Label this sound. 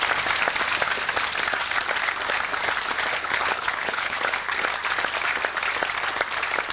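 applause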